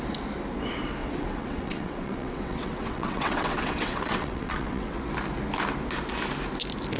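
Plastic and foil bags crinkling and rustling, with scattered small crackles, as cannabis buds are pulled from the bags and broken up by hand, over a low steady background hum.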